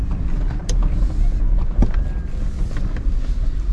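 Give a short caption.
Nissan Patrol with a 5.6-litre petrol V8 driving on beach sand, heard from inside the cabin: a steady low rumble of engine and running gear.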